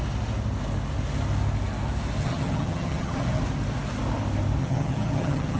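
A boat engine running with a steady low hum, with wind noise on the microphone.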